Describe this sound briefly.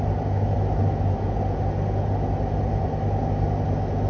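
Steady low mechanical hum with no distinct events.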